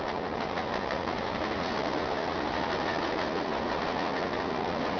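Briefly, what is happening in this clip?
Freight train cars rolling past: a steady, loud rumble and rattle of steel wheels on the rails, with a faint clickety-clack.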